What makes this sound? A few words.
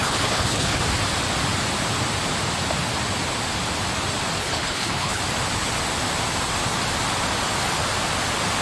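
wind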